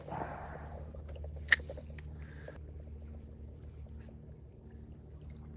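A steady low mechanical hum, with one sharp click about one and a half seconds in.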